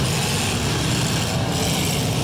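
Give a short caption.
Several demolition derby cars' engines running hard and revving together, with a few sharp crashes of metal as cars ram one another.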